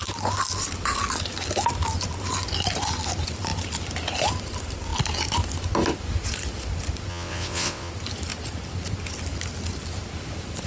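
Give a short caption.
Glossy slime being squeezed out of a plastic pot and dropped into a bowl of other slime: sticky crackling, squelching and sharp little clicks and pops.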